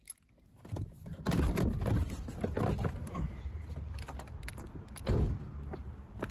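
Phone camera being handled and carried beside a car, with a cluster of knocks about one and a half to three seconds in and one heavy thump about five seconds in, over a low steady rumble.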